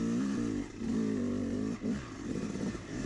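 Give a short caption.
Two-stroke Yamaha dirt bike engine, recorded from on the bike, revving up and down repeatedly as it is ridden over rough trail.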